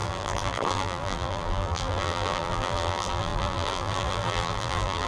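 Bubble wrap being pulled open by hand: plastic crinkling with a few sharp crackles, the loudest about half a second in.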